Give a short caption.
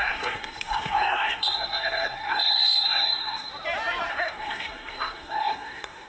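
Field hockey players shouting calls to each other across the pitch, with a few sharp clacks of sticks hitting the ball.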